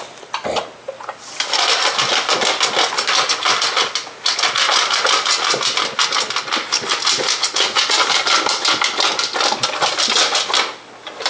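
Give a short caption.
English Bulldog eating greedily from a metal bowl: a rapid clatter of chewing and food knocking against the bowl.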